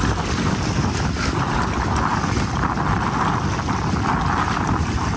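Strong wind buffeting the microphone: a loud, steady low rumble with a hiss above it.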